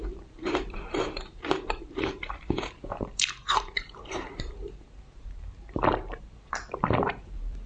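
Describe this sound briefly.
Close-miked mouth sounds.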